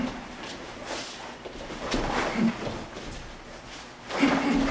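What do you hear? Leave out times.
Karate shadow boxing in bursts of combinations with short pauses between: forceful exhaled breaths and grunts on the strikes, sharp snaps and slaps, and bare feet thudding and shuffling on a wooden floor.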